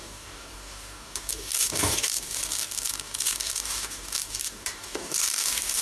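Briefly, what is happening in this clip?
Crisp layers of freshly baked baklava phyllo crackling and crunching in short, irregular bursts, a dozen or more of them with quiet gaps between.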